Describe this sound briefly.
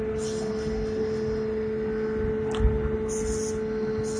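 Marker pen writing on a whiteboard: a series of short, faint scratchy strokes with a couple of light taps, over a steady low electrical hum.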